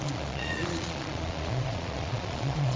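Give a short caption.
Footsteps on a leaf-strewn dirt woodland trail, soft scattered scuffs and clicks over a steady low rumble.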